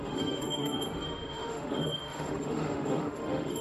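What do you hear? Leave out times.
Mountain bike riding over a dirt trail: steady rumble of tyres and wind, with a constant thin, high metallic ringing and small rattles over it.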